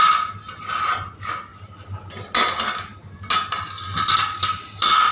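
Metal wire kitchen shelf being assembled by hand: its parts clink and knock together in several sharp, irregular strikes.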